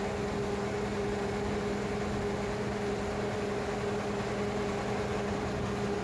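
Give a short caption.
Horizontal directional drilling rig running: a steady engine and hydraulic drone with a constant tone held over it.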